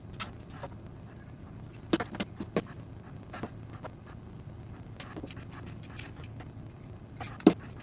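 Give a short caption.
Light clicks, taps and small scrapes of a 1/64 scale model car's plastic chassis and metal alloy wheels and axles being handled and fitted by hand.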